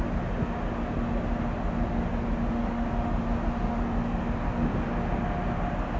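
Steady low drone of ship engines: a harbour tug and the vessels around it running, with a constant hum over a deep rumble.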